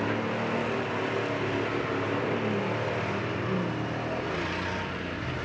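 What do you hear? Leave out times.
Demolition derby pickup trucks' engines running and revving as they drive around the mud arena.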